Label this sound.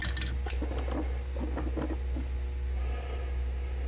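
wire strippers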